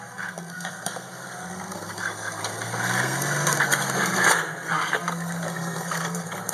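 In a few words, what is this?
jeep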